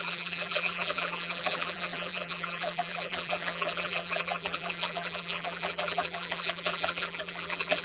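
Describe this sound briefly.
Wire whisk beating eggs, sugar and softened butter into a thin batter in a glass bowl, its wires clicking rapidly and continuously against the glass.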